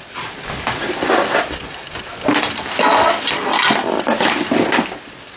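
A person sitting down at a desk and settling in: irregular knocks, rustles and a few short squeaks, busiest in the middle and dying away about a second before the end.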